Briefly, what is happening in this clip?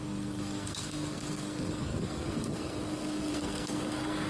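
Gas walk-behind push mower's engine running steadily while it is pushed across the lawn cutting grass, heard from a distance.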